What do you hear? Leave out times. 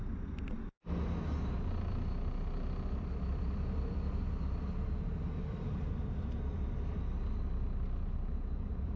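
Mack semi truck's MP8 diesel engine running steadily, heard from inside the cab.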